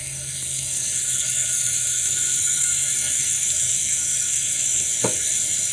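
Steady high-pitched hiss of compressed air flowing out of a small 3-gallon oilless air compressor's tank into a tire, the tank pressure falling as it equalizes with the tire. A faint low hum runs underneath, with a small click about five seconds in.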